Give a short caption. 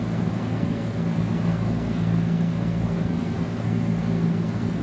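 Steady low machine hum with a constant pitch.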